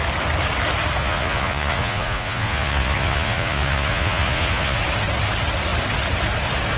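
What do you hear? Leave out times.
Steady hiss of a pond fountain's spray falling onto the water, with low wind rumble on the microphone.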